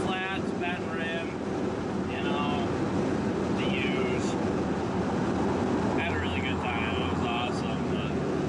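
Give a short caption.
Steady engine and road drone inside a vehicle's cab, with a man's voice over it.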